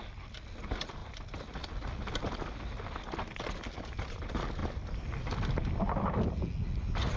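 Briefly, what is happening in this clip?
Mountain bike descending a rough downhill trail: tyres running over dirt and rocks with frequent knocks and rattles from the bike, and wind rumble on the microphone.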